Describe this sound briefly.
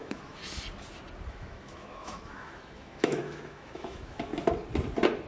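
Stainless steel mixer-grinder jar being handled: a few sharp knocks and clicks as its plastic lid is fitted and the jar is seated on the mixer base.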